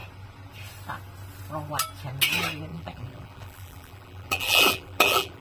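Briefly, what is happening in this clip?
A spatula scraping and clanking against a wok as fried rice vermicelli is stirred and scooped out, in two bouts of quick strokes.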